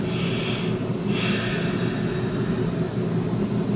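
Soft breathing, two quiet breaths in the first two seconds, over a steady low room hum.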